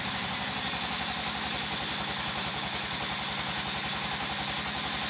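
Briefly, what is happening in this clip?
Sawmill band saw and its drive running steadily: a loud, even machine hum with a constant high whine.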